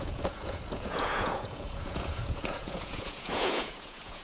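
Electric bike riding over a bumpy grass-and-leaf woodland track: a steady rumble from the tyres with many small clicks and knocks from the bike rattling over the ground. Two louder hissing swells come through, about a second in and near the end.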